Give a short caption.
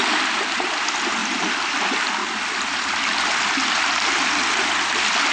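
Small ocean waves washing onto a sandy beach.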